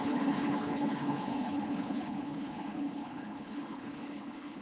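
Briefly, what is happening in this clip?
CSX freight train rolling past at a grade crossing, its cars rumbling and clattering over the rails.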